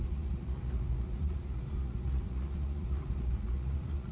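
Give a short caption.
Cabin noise inside an Airbus A320 taxiing: a steady low rumble from the engines at idle and the wheels rolling on the taxiway, with a faint steady hum over it.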